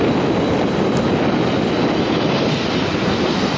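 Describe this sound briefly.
Boeing 777-300ER's twin GE90 turbofans at approach power as the airliner passes close on final.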